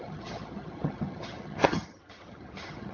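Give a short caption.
Pneumatic nail gun shooting brads into a plywood speaker cabinet: sharp shots in irregular runs, several in quick succession.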